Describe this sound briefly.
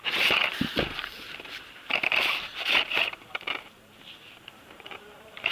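Blister-carded Hot Wheels packages, plastic bubbles on cardboard backs, rattling and clacking against one another as fingers flip through them in a cardboard box.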